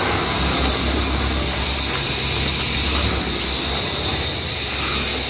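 Wind on the microphone outdoors: a steady hiss with an uneven low rumble.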